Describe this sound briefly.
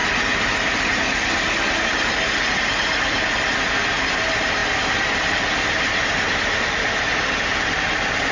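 Sawmill machinery running steadily: a constant engine-driven drone with a high whine.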